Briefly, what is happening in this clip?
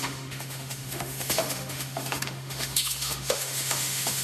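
Automatic O-ring assembly machine running: a steady low hum under continual small clicks and clinks of metal parts and mechanisms.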